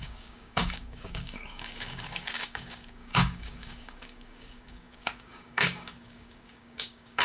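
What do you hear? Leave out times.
Foil trading-card pack wrappers crinkling as a stack of packs is shuffled and re-sorted by hand.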